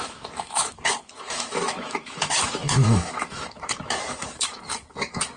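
Close-miked chewing of Korean fire noodles: many small wet mouth clicks and smacks, with a short low grunt about three seconds in.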